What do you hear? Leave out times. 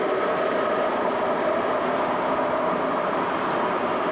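BLS Re 465 electric locomotive hauling a passenger train past: steady running noise with a whine of a few held tones.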